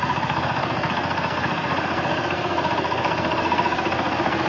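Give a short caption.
VST Shakti 130DI power tiller's single-cylinder diesel engine running steadily under load, a rapid even chugging, as the tiller is worked with cage wheels through deep paddy-field mud.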